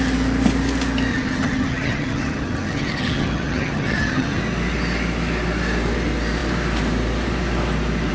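Crawler excavator's diesel engine and hydraulics running steadily, with a few sharp knocks about half a second in as its grab lets go of a wrapped waste bale.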